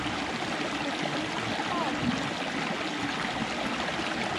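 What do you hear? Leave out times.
Steady rush and splash of hot-spring water from a natural source, pouring down a small rock fall and churning into a milky pool.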